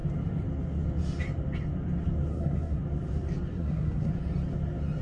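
Elizabeth line Class 345 electric train running at speed, heard from inside the carriage as a steady low rumble. Two faint, brief higher-pitched sounds come about one and a half seconds in.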